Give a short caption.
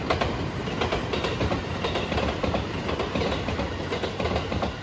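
A JR Rapid Marine Liner electric train (223-series cars) passes close by at speed. Its wheels clatter over the rail joints.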